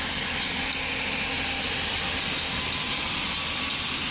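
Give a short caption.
Prambanan Ekspres diesel multiple unit passing on a far track: a steady rumble of engine and running gear that swells slightly, with scattered faint wheel clicks.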